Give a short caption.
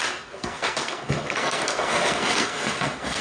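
Irregular rustling and clicking handling noises.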